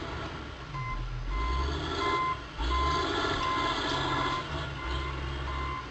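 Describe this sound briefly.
Heavy diesel machinery, an excavator working as a log harvester, running with its engine load rising and falling.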